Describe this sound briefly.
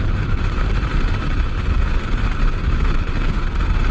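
Fire engine driving, with wind buffeting the outside-mounted microphone and a steady road and engine rumble.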